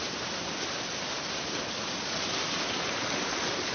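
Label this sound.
stream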